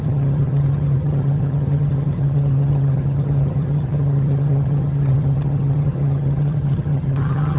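Outboard motor of an aluminum riverboat running steadily under way, a constant low drone with wind and water noise over it. About three-quarters of the way through the sound shifts, the deepest rumble thinning and a steady higher whine joining the drone.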